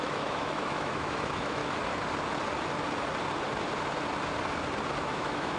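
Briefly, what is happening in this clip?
Small RC foam plane's motor and propeller running at a steady throttle, heard through the onboard camera as an even rush with a constant hum.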